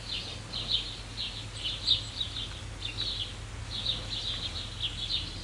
Basbellain, Luxemburg - Basbellain, church cemetery, church bell
Auf dem Kirchfriedhof an einem Sommerabend. Die abendliche Atmosphäre des Ortes mit Kuhrufen, Vögeln in den Bäumen, leichtem Straßenverkehr, einem Flugzeug und die viertel vor neun Glocke der Kirche.
On the village cemetery on a summer evening. The town atmosphere with a cow calling, birds in the trees, light street traffic, a plane in the sky and the church bell at a quarter to nine.
Troisvierges, Luxembourg, 4 August 2012, ~21:00